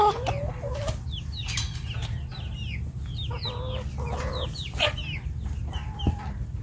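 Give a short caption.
Chickens clucking and calling in short bouts.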